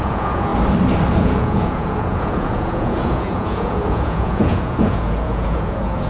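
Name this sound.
tram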